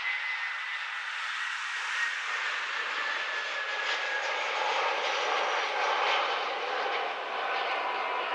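Airbus A320 jet on final approach to land, its engines making a steady jet noise with a high whine that slowly falls in pitch as it passes.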